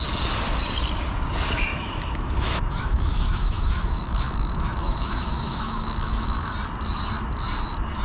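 Fishing reel on a feeder rod being wound steadily, its gears turning, as a hooked fish is played in.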